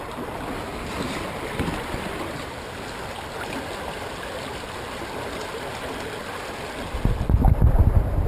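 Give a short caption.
Shallow river water rippling and lapping close to the microphone at the water's surface.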